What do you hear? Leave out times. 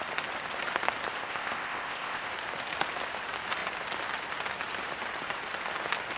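Steady rain pattering on leaves and the forest floor, an even hiss with scattered sharper ticks.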